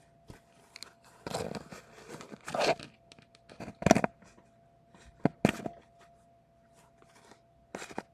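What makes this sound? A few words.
cat fur rustling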